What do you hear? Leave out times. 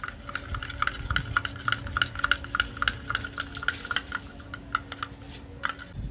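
Metal spoon stirring a clear slime mixture in a glass dish, scraping and clicking against the glass in quick runs of strokes, over a low rumble.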